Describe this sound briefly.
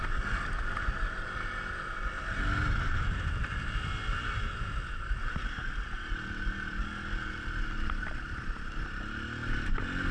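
Single-cylinder dual-sport motorcycle ridden hard on a dirt track, its engine revving up and easing off again and again as the rider accelerates and shifts, with rattles from the bike over the rough ground. A single sharp knock.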